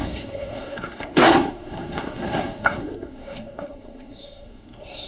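Hands working on a bird cage with thin bars and a wooden frame: light rattling and clicking of the bars, with one sharp knock about one and a half seconds in and a smaller click a little later.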